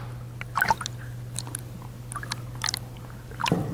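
Small waves lapping and splashing against a camera tied to a swim float at the water surface: a scatter of short wet clicks and ticks, the loudest about a second in, over a faint steady low hum.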